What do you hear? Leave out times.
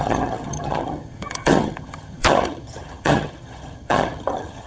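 Makeshift swords and shields whacking against each other in a mock sword fight.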